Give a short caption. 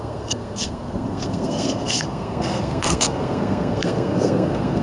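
Handheld camera handling noise.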